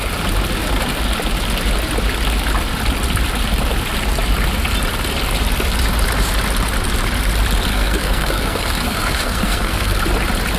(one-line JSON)
{"title": "cologne, breite strasse, dumont brunnen", "date": "2008-08-02 14:24:00", "description": "das laute plätschern des dumont brunnens, nachmittags in windiger wettersituation\nsoundmap nrw: social ambiences/ listen to the people - in & outdoor nearfield recordings", "latitude": "50.94", "longitude": "6.95", "altitude": "52", "timezone": "Europe/Berlin"}